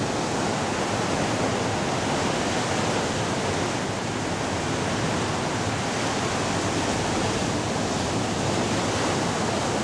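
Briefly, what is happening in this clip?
Ocean surf breaking and washing among beach boulders: a loud, steady rushing.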